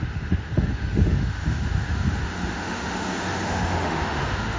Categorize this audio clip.
Sound effects > Vehicles